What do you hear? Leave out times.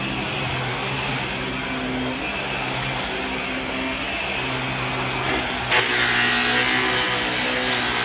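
Shark upright vacuum cleaner running over carpet: a steady motor hum under a hiss of suction, its pitch shifting as it is worked along.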